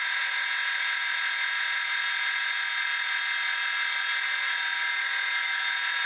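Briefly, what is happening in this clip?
Sieg SX2P mini mill spindle running at a steady speed, drilling a small hole into a brass block with a fine drill bit; a constant high whine.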